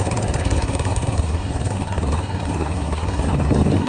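Mahindra tractor's diesel engine running, a rapid, even low beat, with a brief louder swell near the end.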